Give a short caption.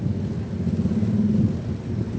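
Small motorcycle engine running steadily at low speed, with a pulsing low hum.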